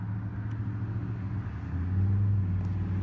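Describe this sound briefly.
Rolls-Royce Ghost's twin-turbo V12 starting and idling, heard from inside the cabin.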